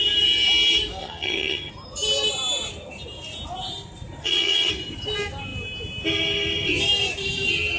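Vehicle horns honking in street traffic, several honks of uneven length, some held for over a second, with people's voices in between.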